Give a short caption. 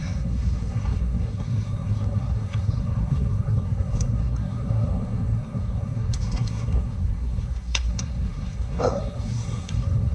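Steady low rumble, with scattered light clicks and taps from hands handling parts in the engine bay.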